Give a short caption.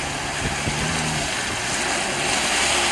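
Toyota LandCruiser Troop Carrier driving through a muddy puddle: engine running with water splashing around the tyres, and wind buffeting the microphone. The sound grows slowly as the vehicle comes closer.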